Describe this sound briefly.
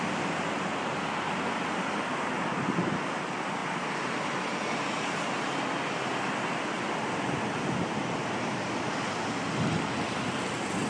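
Steady rushing noise of heavy surf whipped up by an approaching typhoon, mixed with road traffic, with no voices.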